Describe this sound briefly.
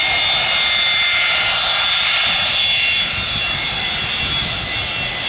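Boeing 727-200's three rear-mounted Pratt & Whitney JT8D turbofans running at low power as the jet taxis past.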